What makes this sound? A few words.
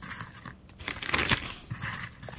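earrings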